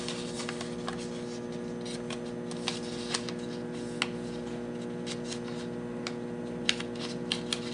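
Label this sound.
paper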